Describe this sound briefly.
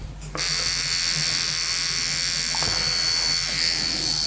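Vulcain Cricket mechanical alarm wristwatch ringing.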